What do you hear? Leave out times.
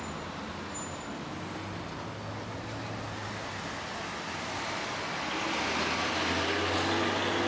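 City street traffic.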